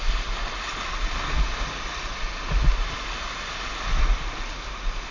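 Whitewater rapids rushing and churning around a raft in a steady noise, with uneven low rumbling surges of wind buffeting the microphone.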